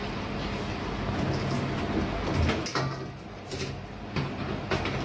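Handling noise of washing-machine hoses: the plastic inlet and drain hoses knock and click against the machine's sheet-metal back and side panels a few times, over a steady rumbling background noise.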